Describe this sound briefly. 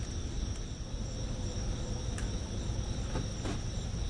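Steady chorus of crickets, a constant high-pitched trill, over a low background rumble.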